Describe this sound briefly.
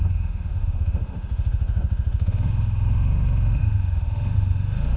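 Motorcycle engine running steadily while riding.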